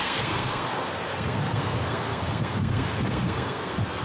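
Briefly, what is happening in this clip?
Rough, high-tide surf breaking and washing over a low sea wall.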